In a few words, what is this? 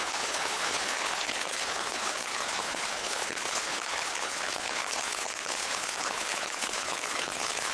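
rain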